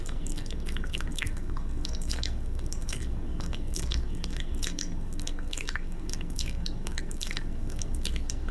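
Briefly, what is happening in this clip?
Wet mouth sounds very close to the microphone: a dense, continuous crackle of spit clicks, lip smacks and finger-licking, as in ASMR spit painting.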